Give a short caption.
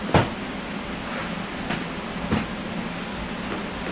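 Handling of a soft-sided fishing tackle bag and its clear plastic tackle boxes: scattered clicks, knocks and rustles.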